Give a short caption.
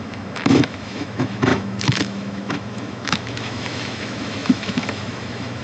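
Honey bees humming steadily while a metal hive tool pries up the wooden inner cover of a hive, giving a series of sharp cracks and knocks.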